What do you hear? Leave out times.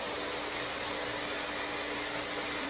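A steady, loud rushing hiss like a hair dryer or fan.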